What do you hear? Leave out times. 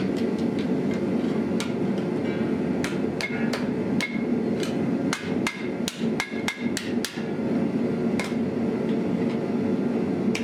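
Hand hammer striking red-hot sheet steel on an anvil.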